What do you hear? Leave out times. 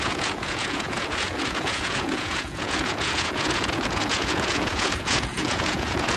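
Wind rushing and buffeting over the microphone on a 150 cc motorcycle moving at road speed.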